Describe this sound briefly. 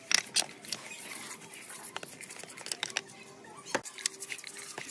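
A bristle brush scrubbing rusty steel gears and a shaft in a tray of cleaning liquid: wet swishing and sloshing broken by irregular sharp clicks and taps as the metal parts knock against each other and the tray.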